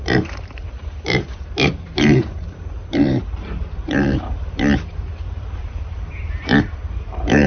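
A young Large White Yorkshire pig grunting in short calls, about nine of them, with a pause of nearly two seconds before the last two.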